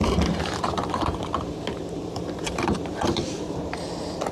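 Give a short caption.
Irregular clunks, knocks and rattles of a car body being rocked by hand, meant to jar loose a suspected dead fuel pump in a car that won't start.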